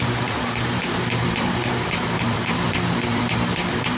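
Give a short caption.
Small plastic toy makeup-brush stand being tapped with fingernails in an even rhythm.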